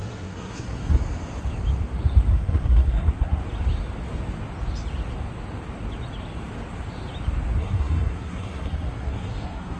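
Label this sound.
outdoor ambience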